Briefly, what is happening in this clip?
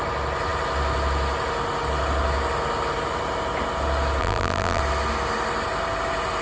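A MaxxForce DT turbo diesel in an International 7300 truck runs steadily, driving the Terex digger derrick's hydraulics as the boom is lowered and retracted.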